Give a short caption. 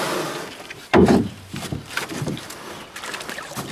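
Water washing and trickling in swells that rise and fade.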